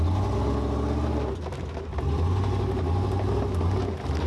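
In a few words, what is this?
pickup truck engine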